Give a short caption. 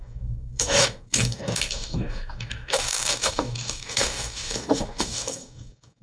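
Hands opening a sealed Panini Immaculate trading-card box: cardboard scraping and rustling, plastic wrap crinkling and tearing, and irregular clicks and sharp knocks as the box and its black metal tin are handled.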